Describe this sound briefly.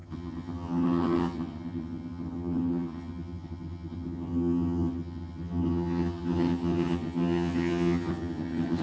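Small motor scooter engine revving, its pitch rising and falling again and again as it rides.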